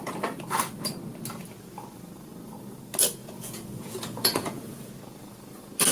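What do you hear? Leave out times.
A handful of sharp clicks and taps from test probes and leads being handled against a tachometer indicator's wiring on a workbench.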